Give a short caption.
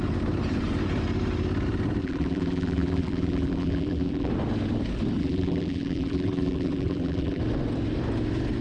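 Motorcycle engine running steadily under way at moderate speed, heard from on the bike, its pitch rising and falling a little with the throttle, over a constant rush of wind and tyre noise on a dirt track.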